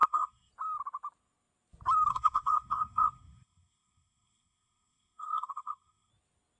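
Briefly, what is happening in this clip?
Zebra dove (perkutut) cooing.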